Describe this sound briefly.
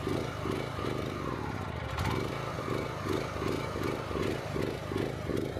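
Kohler Command Pro 9.5 hp single-cylinder engine on a Countyline 30-ton log splitter running rough.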